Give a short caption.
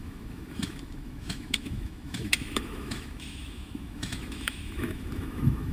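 Slow footsteps on pavement and scattered faint clicks and rattles from gear and a replica rifle being carried, over a low steady rumble.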